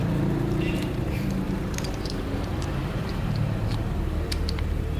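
A few small, sharp clicks and light handling noises as a disassembled smartphone and its parts are handled at the bench, over a steady low hum.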